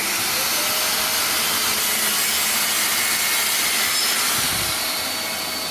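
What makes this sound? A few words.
track saw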